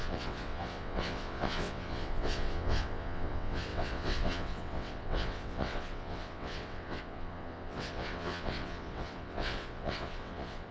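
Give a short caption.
Colas Class 70 diesel-electric locomotive passing close under power.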